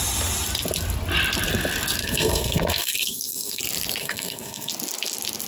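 Water from a garden-hose rinse dripping and splattering off a ceramic mug onto concrete, in many small irregular drips, with one louder hit nearly three seconds in. The rinse is washing the dish-soap foam off the freshly spray-painted mug.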